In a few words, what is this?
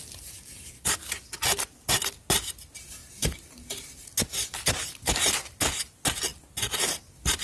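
spade digging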